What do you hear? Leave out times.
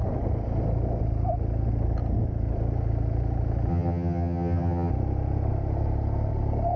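Motorcycle engine running while the bike rides along, its pitch drifting slightly with the throttle over a strong, steady low rumble.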